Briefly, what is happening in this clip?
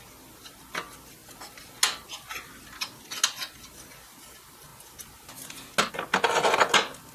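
Metal gauges being handled and fitted into an aluminium dashboard panel: irregular clinks and taps.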